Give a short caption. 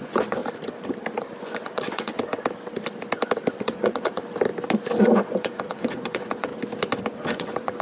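Stylus tip tapping and scratching against a tablet's glass screen in quick, irregular, faint strokes while colouring.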